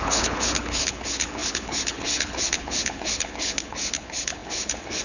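Hand trigger spray bottle misting wheel cleaner onto an alloy wheel: rapid pumps of the trigger, each a short hiss, about four a second. A steady low hum runs underneath.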